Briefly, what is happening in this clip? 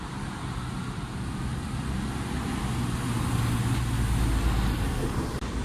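Road traffic running on a wet road: a steady hiss of tyres on wet tarmac over the low hum of car and bus engines.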